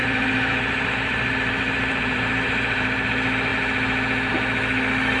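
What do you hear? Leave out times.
Compact crawler excavator's diesel engine running steadily under working load as the machine digs and swings with bucketfuls of wet clay, a high whine over the engine note.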